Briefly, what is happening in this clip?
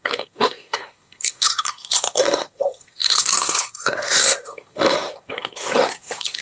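Close-miked crunching and chewing of thin, crispy yam chips: sharp crackling bites come in irregular clusters, with quieter chewing in between.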